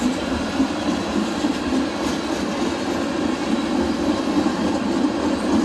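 Tank cars of a freight train rolling past on the near track: a steady rumble of steel wheels on rail, with a sharp clack now and then over the rail joints.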